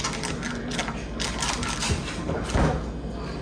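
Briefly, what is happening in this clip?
A metal utensil clicks and scrapes against a disposable aluminium foil roasting pan as pats of butter are set on the vegetables.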